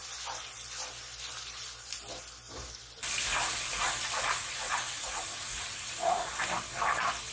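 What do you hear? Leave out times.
Food sizzling in a cooking pot, with a few short knocks and scrapes.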